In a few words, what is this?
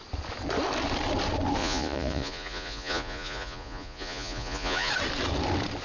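zipper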